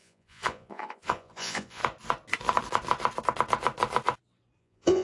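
Kitchen knife chopping vegetables, an onion among them, on a plastic cutting board. A few scattered cuts give way to a quick run of about five or six chops a second that stops abruptly. Near the end comes one short, loud ringing knock.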